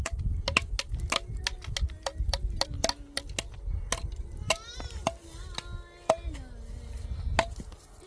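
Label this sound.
chopping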